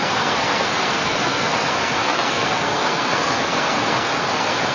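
Steady rush of a fast-flowing, rocky river running in rapids.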